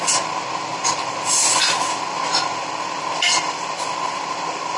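Vegetables sautéing in oil in a covered pan: a steady hiss with a handful of short sharp pops and crackles.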